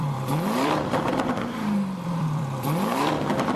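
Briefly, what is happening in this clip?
Lamborghini Urus's twin-turbo V8 revved again and again through a Fi Exhaust valvetronic catback with the valves open in Corsa/Sport mode.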